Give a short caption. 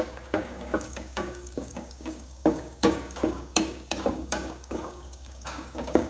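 Egg whites sizzling in hot oil with minced garlic in a nonstick frying pan while a wooden spatula stirs and scrapes them in quick, irregular strokes.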